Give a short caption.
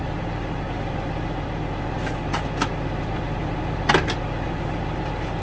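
John Deere tractor's diesel engine running steadily and growing slowly louder, with a few short sharp knocks scattered through it.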